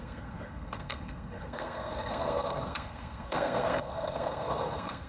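Skateboard rolling on a concrete sidewalk: a steady rolling noise from the wheels, a few sharp clicks, and one loud sharp clack of the board about three and a half seconds in.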